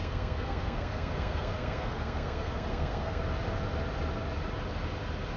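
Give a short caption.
Steady low rumble of the ferry Nissos Aegina's engines as it manoeuvres to berth, with faint steady tones above it.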